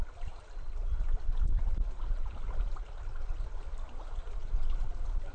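River water flowing steadily, with a low rumble that rises and falls and a sharp click about one and a half seconds in.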